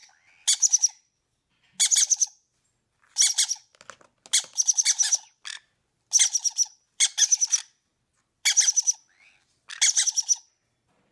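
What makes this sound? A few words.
parrot chicks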